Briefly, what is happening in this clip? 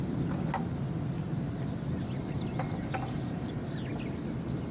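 Small birds chirping over a low, steady rumble from a distant Boeing 747-8F's four GEnx engines on landing approach. The rumble.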